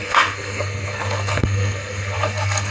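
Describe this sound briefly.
Knife shaving shreds off a raw cabbage head.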